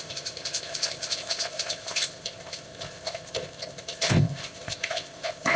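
Light clicks and ticks and a single knock, then the Unimat mini lathe's motor switches on near the end, the spindle spinning up with a rising whine.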